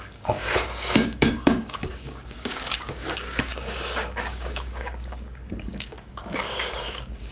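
Close-miked eating: two people chewing and sucking mutton curry off the bone with their fingers, with irregular wet smacks, slurps and sharp little clicks.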